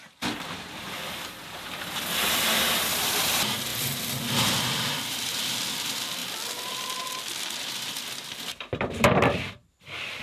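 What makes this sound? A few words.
pouring feed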